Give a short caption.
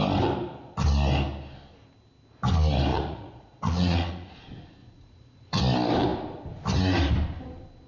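A young man's loud wordless vocal noises, grunts in pairs.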